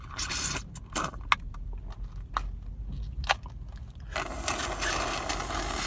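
Slurping iced coffee through a collapsible reusable straw: a noisy rasping suck of drink and air, in short spells near the start and again for the last couple of seconds. A few sharp clicks come in between.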